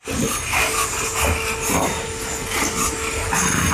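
American Bully dog breathing heavily, a puff of breath about every half second, with a faint steady hum behind it.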